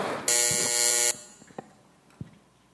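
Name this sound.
buzzer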